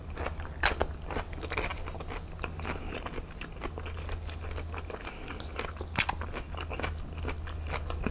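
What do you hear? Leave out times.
Close-miked chewing and biting of mouthfuls of rice and stew, a dense run of short wet clicks and smacks from the mouth, with a low steady hum underneath.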